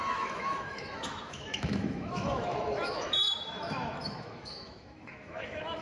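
Basketball bouncing on a hardwood gym floor, with spectators' voices echoing through the large hall.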